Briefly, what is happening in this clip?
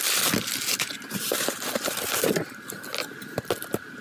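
A cardboard shipping box being opened by hand and a CD album in a clear plastic sleeve unwrapped: cardboard tearing and scraping, plastic crinkling, and small taps.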